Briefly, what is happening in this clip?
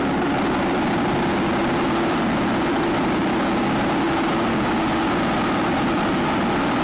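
1960 AJS 650 parallel-twin motorcycle engine running steadily and loudly, its pitch holding nearly constant.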